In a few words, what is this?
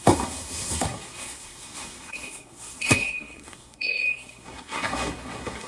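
plastic bag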